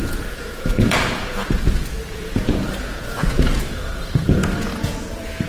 Köllnischer Park, Märkisches Museum, Berlin - walking, Berlin 1945/46 on the walls ...
Sonopoetic paths Berlin